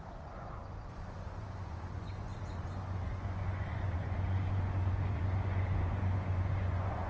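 GE Dash-9 (C44-9W) diesel-electric locomotive approaching, its low engine drone growing steadily louder.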